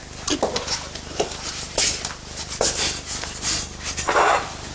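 A few sharp clicks and knocks of objects being handled, the loudest about two seconds in, then a short rushing hiss near the end.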